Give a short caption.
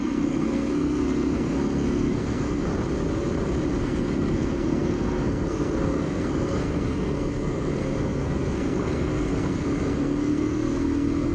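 Zongshen RX3's 250 cc single-cylinder engine running at low road speed.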